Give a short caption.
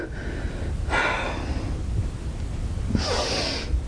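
A distressed man breathing hard in sharp gasps.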